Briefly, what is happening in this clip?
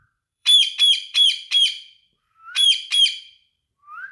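Rose-ringed (Indian ringneck) parakeet calling.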